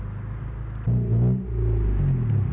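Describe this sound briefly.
Car engine heard from inside the cabin, running steadily at low speed, with several brief louder stretches where the pitch bends up and down as it is driven slowly into a service bay.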